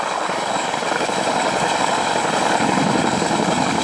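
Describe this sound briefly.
CH-47D Chinook's tandem rotors and twin turboshaft engines running, heard from a mount on top of the fuselage.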